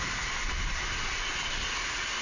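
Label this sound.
steam locomotive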